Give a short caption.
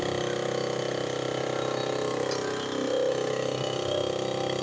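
Electric backpack sprayer's pump motor running with a steady hum while spraying pest repellent.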